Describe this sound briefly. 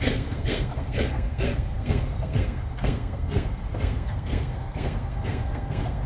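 Durango & Silverton narrow-gauge steam train running.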